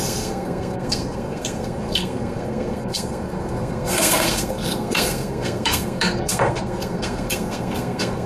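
A metal spoon and chopsticks clicking and scraping against a metal bowl, a scatter of light sharp clinks, the loudest a cluster between about four and a half and six and a half seconds in.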